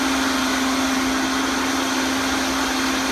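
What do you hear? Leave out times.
High-speed countertop blender running steadily at constant speed, blending a green smoothie, with a steady hum over a whirring rush.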